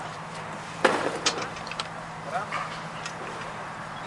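A sharp metallic clank about a second in, followed by a brief rattle of smaller knocks, as a steel wheelbarrow is taken up and moved. A low steady hum and a few faint distant voice fragments lie underneath.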